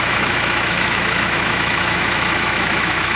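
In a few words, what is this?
backhoe loader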